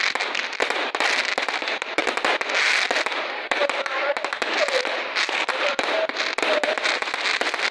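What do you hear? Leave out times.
Fireworks display going off without a break.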